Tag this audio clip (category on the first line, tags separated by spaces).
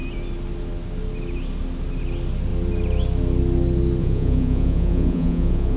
Soundscapes > Nature
natural-soundscape soundscape nature sound-installation phenological-recording data-to-sound modified-soundscape Dendrophone alice-holt-forest artistic-intervention weather-data field-recording raspberry-pi